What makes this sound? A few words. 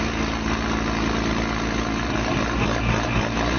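truck engine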